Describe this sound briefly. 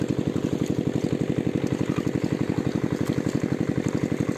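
A small engine running steadily at constant speed, with a fast even pulse.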